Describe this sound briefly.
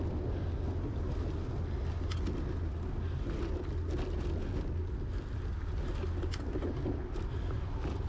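Wind buffeting the microphone of a camera carried by a racing cyclist, a steady low rumble, with frequent short clicks and rattles of the bicycle running over rough ground.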